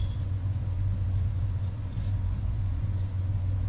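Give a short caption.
A steady low hum, with a few light clicks of metal parts as the pulley, spring and pawls of a David Bradley 360 chainsaw's recoil starter are handled.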